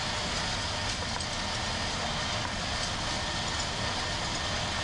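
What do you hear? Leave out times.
Boeing 737-700's CFM56 turbofans running at takeoff thrust during the takeoff roll, heard from the flight deck.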